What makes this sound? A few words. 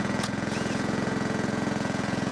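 lawnmower engine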